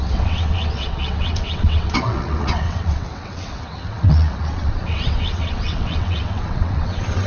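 A small bird chirping in two quick runs of repeated high notes, over a steady low rumble, with two soft knocks in between.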